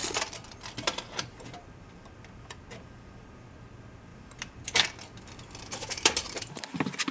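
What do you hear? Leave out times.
Hand tiling work on a glass tile backsplash.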